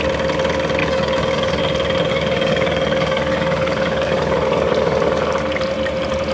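Face mill on a CNC bed mill cutting a flat into an EN8 steel bushing under flood coolant: a steady machining sound with a constant tone, over the splash of coolant.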